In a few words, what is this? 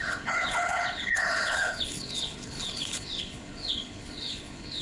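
rooster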